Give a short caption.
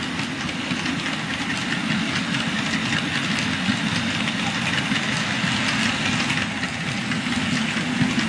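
KATO N-gauge 205 series electric train model running on layout track.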